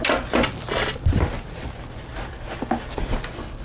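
Handling noise from unpacking: a series of separate knocks and clicks as a plastic griddle scraper is set down and items are pulled from a cardboard box, with rustling of the box flaps; the loudest knock is about one and a half seconds in.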